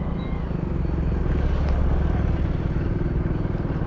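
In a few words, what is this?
motorcycle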